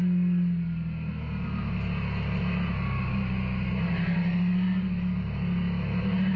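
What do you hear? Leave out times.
KTM 890 Duke R parallel-twin engine running under way, heard onboard.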